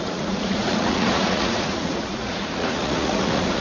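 Sea surf breaking on a shore: a continuous rushing wash of waves that swells about a second in, eases slightly, then builds again.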